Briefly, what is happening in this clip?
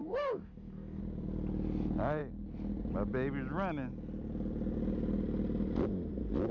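An engine running steadily throughout.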